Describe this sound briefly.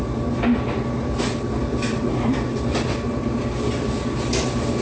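Steady low machine hum of laundromat appliances, with scattered light clicks and knocks as dried clothes are pulled out of a stacked dryer's metal drum.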